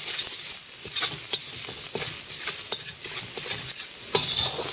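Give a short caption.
Minced garlic sizzling steadily in hot oil in a wok, while a metal spatula scrapes and taps against the wok as it stirs.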